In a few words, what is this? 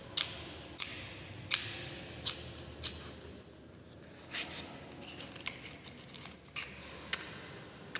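handling noise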